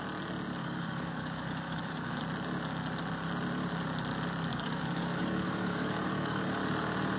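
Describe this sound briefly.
Toyan X-Power model V8 four-stroke engine revved up and down in quick repeated blips.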